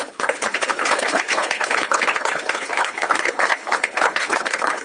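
Audience of schoolchildren applauding, many hands clapping together.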